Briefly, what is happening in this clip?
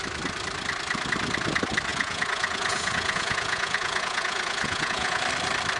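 Diesel engine of a KiHa 10 railbus running with a fast, even clatter, growing steadily louder.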